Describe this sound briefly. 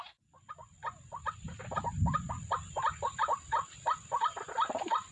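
White-breasted waterhens calling.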